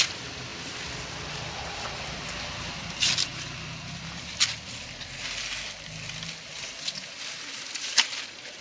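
Banana leaves crackling and scraping as they are stuffed by hand into a flat motorcycle tyre, with a handful of sharp snaps. An engine idles underneath and stops about six seconds in.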